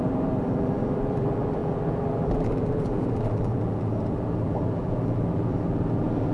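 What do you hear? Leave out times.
A vehicle's engine and tyre-on-road noise heard from inside the cabin while it accelerates up a highway on-ramp and climbs.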